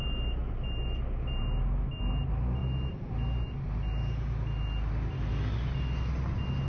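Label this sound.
reversing alarm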